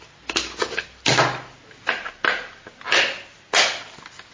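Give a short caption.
Hard plastic clicks and knocks as the hedge-cutting blade is fitted and locked onto a Parkside PGSA 4 A1 cordless grass and hedge trimmer.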